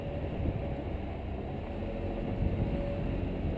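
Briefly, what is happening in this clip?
Heavy wind buffeting on the microphone of a camera mounted outside a 2013 Jeep Wrangler JK. Underneath is the low rumble of the Jeep's engine and its tyres on soft sand as it drives.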